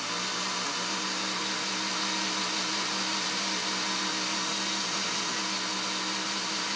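Mondial Dinâmico 700-watt four-blade blender running steadily, churning papaya, banana and milk into a smoothie, its motor whine holding one steady pitch.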